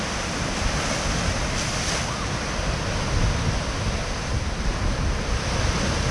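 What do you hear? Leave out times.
Surf of a rough sea breaking and washing below rocks, with wind buffeting the microphone.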